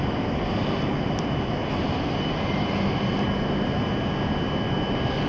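Steady rumbling hiss on a covered Shinkansen platform as a W7 series train approaches from far down the track, with a faint, steady high tone above it.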